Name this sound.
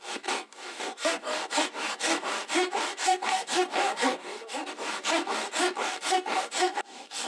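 hand saw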